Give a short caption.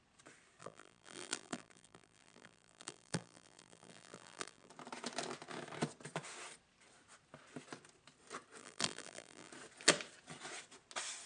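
A knife slitting packing tape on a cardboard shipping box, with rasping tears and scrapes and a few sharp knocks.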